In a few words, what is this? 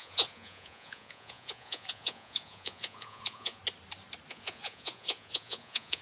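clicks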